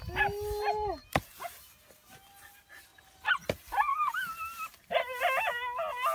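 Dogs whining and yelping in long pitched calls, the last one wavering in pitch, while a hoe strikes the soil twice with sharp knocks.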